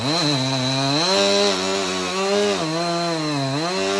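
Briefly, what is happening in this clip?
Chainsaw at full throttle cutting into a pine trunk for a snap cut, its pitch dipping and wavering as the chain loads in the wood.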